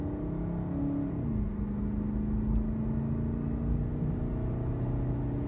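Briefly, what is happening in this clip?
A remapped Volkswagen Golf 7 GTD's 2.0 TDI four-cylinder diesel accelerating hard at full throttle from standstill, heard from inside the cabin. The engine note rises through each gear and drops at each quick upshift of the automatic gearbox in sport mode.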